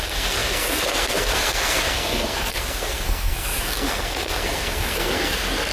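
Wind rumbling on the microphone over small waves washing on a sandy shore, with a few faint clicks.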